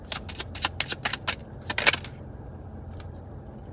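Deck of tarot cards being shuffled by hand: a quick, irregular run of crisp card snaps and flicks that stops a little over two seconds in.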